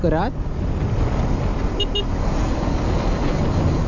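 Wind rushing over the microphone and the hum of a motorcycle riding along at road speed, with a voice finishing a phrase in the first half second. About halfway through come two quick high beeps, typical of a vehicle horn toot.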